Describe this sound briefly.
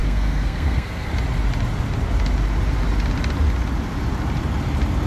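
Steady low engine drone and road noise, heard from inside a vehicle rolling slowly along the street.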